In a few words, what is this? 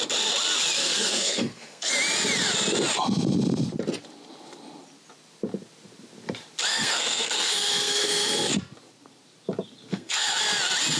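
drill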